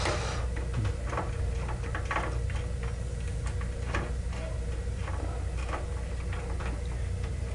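Light, irregular ticks and clicks of wire being twisted and fastened at an alarm panel's screw terminal strip, over a steady low hum.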